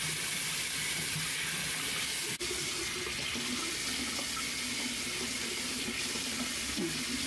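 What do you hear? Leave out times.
Bathroom sink tap running into the basin while hands scoop and splash water onto the face, rinsing off cleansing foam.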